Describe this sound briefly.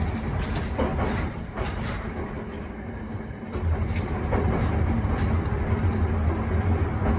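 Old wooden tram with nose-suspended traction motors running along street track, heard from inside its cab: wheels clacking over rail joints.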